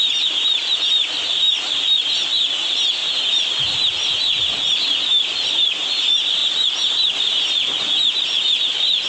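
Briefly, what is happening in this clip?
A large flock of day-old chicks peeping continuously: a dense, steady chorus of high, shrill cheeps.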